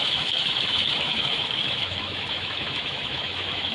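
Steady rush of running water, with a continuous high-pitched insect chorus over it.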